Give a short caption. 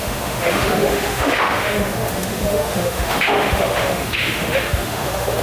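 Indistinct murmured voices over a steady hum of room noise in a pool hall.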